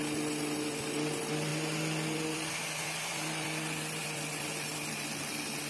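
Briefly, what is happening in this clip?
Power tool fitted with an old tile cutting disc, running steadily with a constant hum, sharpening the teeth of a bandsaw blade.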